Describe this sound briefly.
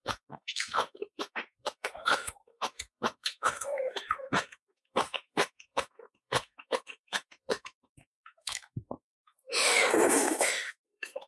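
Close-miked eating of spicy black bean ramen noodles: quick wet chewing clicks throughout, broken by several longer slurps.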